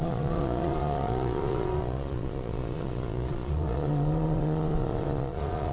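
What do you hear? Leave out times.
Audi RS5's V8 engine accelerating, heard from inside the cabin.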